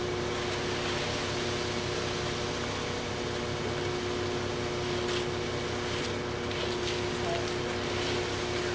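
Ready-mix concrete truck's diesel engine running steadily, turning the drum as concrete is discharged down its chute. A few faint scrapes of tools in the wet concrete come near the middle and end.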